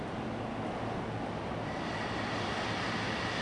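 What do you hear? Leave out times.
Electric train running at a station platform, a steady loud rumble.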